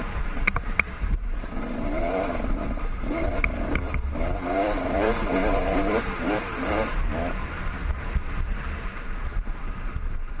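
KTM two-stroke enduro motorcycle engine, its revs rising and falling quickly under load on a rocky uphill trail, heard from a helmet-mounted camera. A steady low wind rumble runs underneath, with a few sharp clicks of stones.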